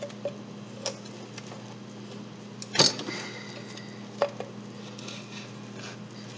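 A spoon scraping and clicking against the inside of a young coconut's shell as the meat is scooped free, with a few sharp knocks, the loudest about three seconds in. A faint steady hum lies underneath.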